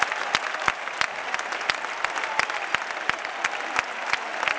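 Large crowd applauding, with one person's claps close by standing out as sharp, irregular claps over the steady clapping of the stands.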